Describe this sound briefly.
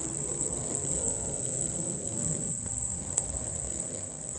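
A jet airliner climbing away after take-off.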